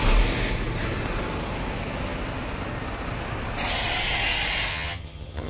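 Heavy truck running, with a loud hiss of released compressed air lasting about a second and a half, starting around three and a half seconds in.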